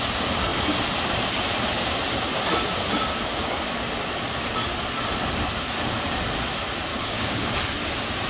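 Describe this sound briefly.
Ocean surf and wind on the microphone: a steady rushing noise with a strong low rumble.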